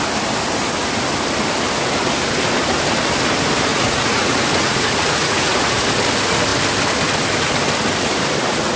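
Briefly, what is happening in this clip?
Small mountain waterfall pouring over a rock wall and splashing into a shallow pool: a steady, even rush of falling water.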